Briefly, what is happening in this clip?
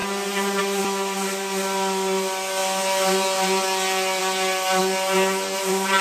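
Random orbital sander running on pallet-wood boards.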